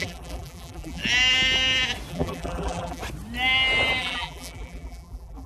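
A sheep bleating twice, each call about a second long and a couple of seconds apart.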